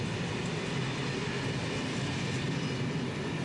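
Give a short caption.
A rake of SNCF Corail Intercités passenger coaches rolling past at speed.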